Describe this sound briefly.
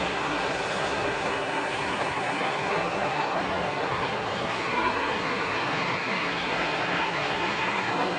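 Steady roar of airliner jet engines.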